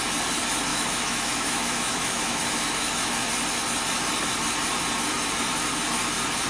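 Chevy Silverado's 6.0-litre V8 idling steadily, heard from inside the cab, still warming up after a cold start with nobody on the gas.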